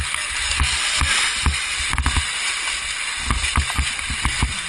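A kayak running whitewater rapids: a steady rush of water with irregular thumps and splashes, a few a second, as waves slap the boat and the paddle strokes.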